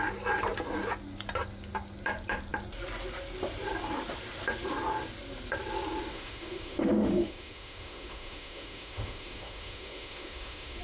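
Chopped garlic sizzling in hot oil in a non-stick pan, going golden, with a steady hiss. A spatula clicks and scrapes against the pan, with a quick run of clicks in the first three seconds and a few single taps later, plus one brief louder bump about seven seconds in.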